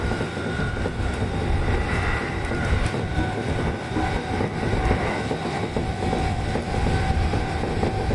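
Yokosuka Line electric commuter train running along the track, heard from inside the front car: a continuous rumble of wheels on rail with steady high whining tones over it and a few sharp clicks.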